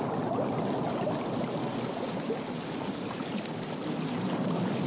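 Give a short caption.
Soft, steady underwater water ambience: an even, low watery wash with no distinct events.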